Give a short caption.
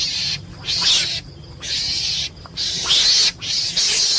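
Mongoose calling.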